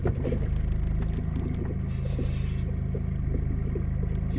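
Boat motor running steadily at slow trolling speed, a low even hum. Two brief bursts of high hiss cut in, one about two seconds in and a shorter one near the end.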